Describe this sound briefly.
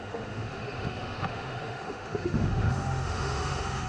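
Scuba breathing heard underwater.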